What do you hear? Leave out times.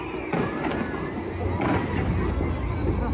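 Fireworks going off.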